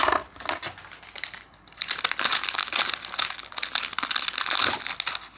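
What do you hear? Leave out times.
Plastic instant-noodle packet crinkling as it is handled and opened, in spells.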